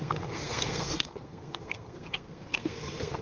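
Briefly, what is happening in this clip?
Close-miked chewing and biting of stir-fried pork and kimchi, wet and smacking, with many short sharp clicks scattered through it.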